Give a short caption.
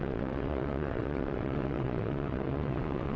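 Small propeller plane's engine droning steadily inside the cabin.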